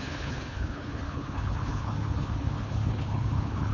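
An emergency-vehicle siren wailing, its pitch falling slowly and then rising again in a cycle of about four seconds, over a steady low rumble of street traffic.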